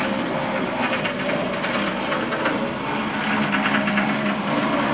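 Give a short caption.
HO-scale brass model steam locomotive running along the track.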